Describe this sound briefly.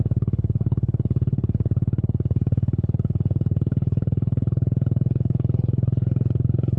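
Exhaust note of a Yamaha SR400's single-cylinder four-stroke engine through a Goods tapered-cone slip-on muffler, running steadily under way.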